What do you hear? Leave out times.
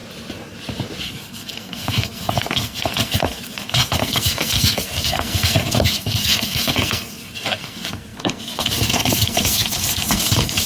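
Thin wooden rolling pin rolling pastry dough out on a floured wooden board.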